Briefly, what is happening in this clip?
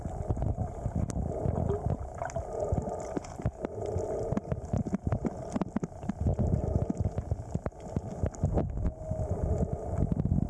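Muffled underwater sound picked up by a submerged camera: a continuous low rumble and gurgling of water, with many small clicks and knocks.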